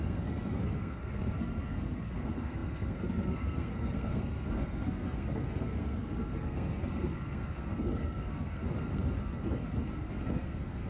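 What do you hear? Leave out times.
Electric local train running between stations, heard from inside the front car. A steady rumble of wheels on rail, with faint thin steady tones above it and light clicks now and then.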